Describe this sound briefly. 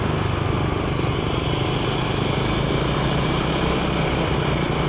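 Honda Vario 125 scooter's single-cylinder four-stroke engine running steadily under way, with tyre and wind noise on the microphone.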